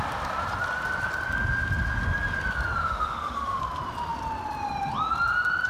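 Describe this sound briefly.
Ambulance siren in wail mode, its pitch rising and falling slowly.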